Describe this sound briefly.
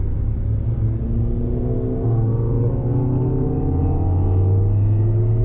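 Mazda MX-5's four-cylinder engine heard from inside the cabin at racing speed, its pitch rising several times as it accelerates through the gears and holding steady in between, over steady road and wind noise.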